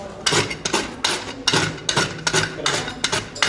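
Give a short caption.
Horse hoof being trimmed with a farrier's hand tool.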